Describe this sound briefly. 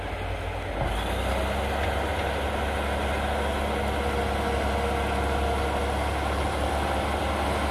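Caterpillar D7F bulldozer's diesel engine running steadily under load as the dozer pushes brush with its blade.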